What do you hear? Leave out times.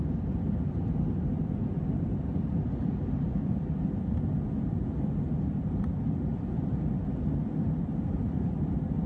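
Airbus A320-232's IAE V2500 turbofans at takeoff thrust during the takeoff roll, heard inside the cabin over the wing as a loud, steady deep rumble.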